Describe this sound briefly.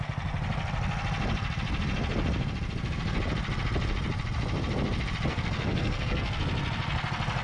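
Motor Sich walk-behind tractor's engine running steadily under load while its narrow rotary tiller works the soil.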